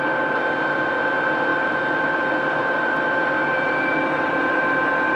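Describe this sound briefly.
Toolmex engine lathe running under power with its lead screw turning: a steady gear whine made of several constant high pitches over a mechanical hum.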